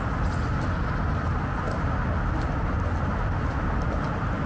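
Steady city street ambience: a continuous low rumble of distant traffic, with a few faint clicks now and then.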